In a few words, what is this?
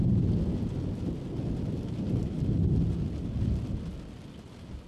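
thunderstorm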